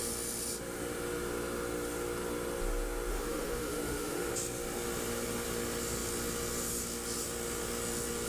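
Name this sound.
bench grinder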